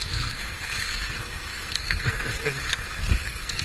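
Water splashing and gurgling around a racing kayak's paddle strokes and hull, with an irregular scatter of small splashes, over low wind rumble on the microphone.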